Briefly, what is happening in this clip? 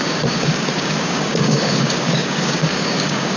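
Dry bark cord rustling and crackling as it is handled and pulled tight while being woven into a sandal.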